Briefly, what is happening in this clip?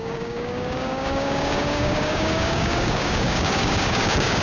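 Sport motorcycle engine heard onboard at a track.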